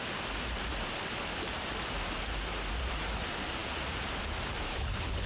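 Steady rush of flowing creek water, with a low, uneven rumble coming and going underneath.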